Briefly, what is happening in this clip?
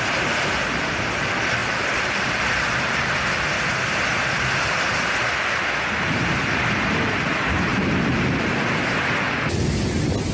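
Heavy rain and storm wind in a violent thunderstorm, a loud steady hiss of downpour.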